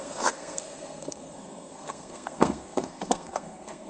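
Handling noises inside a car during a search: a few sharp clicks and knocks, the loudest about two and a half seconds in, over a steady background hum.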